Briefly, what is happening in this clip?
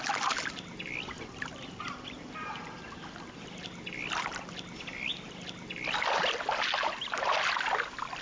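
Shallow river water splashing and sloshing as a person sits, rolls and stands up in it, in irregular bursts with quieter trickling between them.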